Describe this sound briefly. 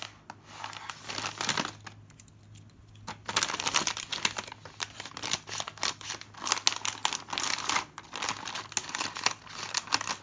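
Plastic potato-chip bag crinkling and rustling as it is handled and torn open, with two short pauses.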